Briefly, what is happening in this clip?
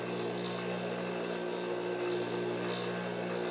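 Juki industrial sewing machine motor running with a steady hum, with a couple of light clicks.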